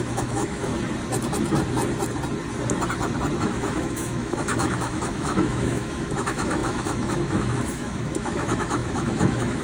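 A coin scraping the silver coating off a paper lottery scratch-off ticket, in short runs of quick scratching strokes with brief pauses between them. A steady low hum runs underneath.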